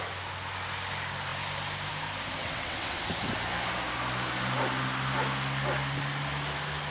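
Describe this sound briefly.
Entlebucher Mountain Dog barking in short sharp barks.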